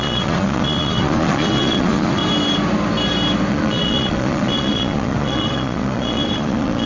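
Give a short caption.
JCB 3DX backhoe loader's diesel engine running as it works through a shallow river.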